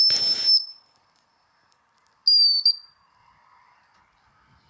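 Shepherd's whistle giving sheepdog commands: a long, steady, high-pitched note at the start, with a rush of noise under its second half, then a shorter note about two and a half seconds in that dips slightly in pitch.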